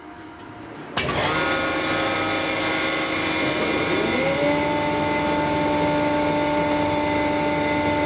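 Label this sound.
table saw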